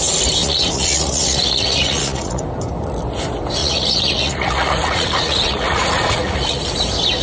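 Steady outdoor background noise: a continuous low rumble with a hissing rush in the upper range that comes and goes.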